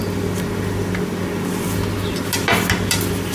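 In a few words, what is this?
handling noise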